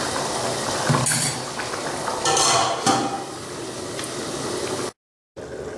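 Curry simmering with a steady bubbling hiss in an aluminium pot, a steel spoon clinking and scraping against the pot's rim, then a steel plate lid clattering onto the pot about two and a half seconds in.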